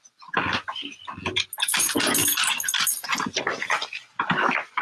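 Clothing rustling and small bumps as people shift in front of a laptop microphone, irregular throughout, with a loud burst of close rustling about two seconds in.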